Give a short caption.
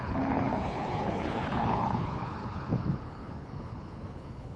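Outdoor street noise with wind rumbling on the microphone.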